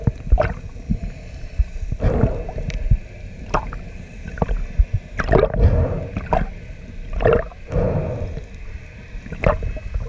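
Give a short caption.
Underwater recording of a spearfisher swimming.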